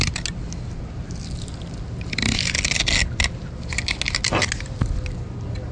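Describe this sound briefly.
Fillet knife scraping and slicing along a cero mackerel's backbone and ribs as a fillet is cut free, in several rough strokes.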